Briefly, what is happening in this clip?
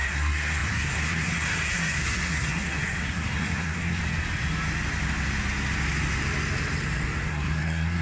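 Large modern farm tractors driving past one after another, their diesel engines running steadily with a low drone.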